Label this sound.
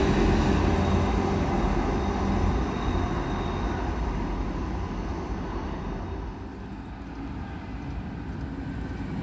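train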